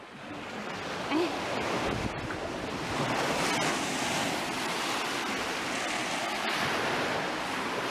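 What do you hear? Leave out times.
Small lake waves washing onto a pebbly sand shore, a steady rushing wash, with wind buffeting the microphone.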